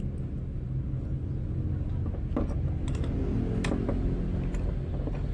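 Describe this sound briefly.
Hand tools being picked up and set down on a wooden workbench: a few light clicks.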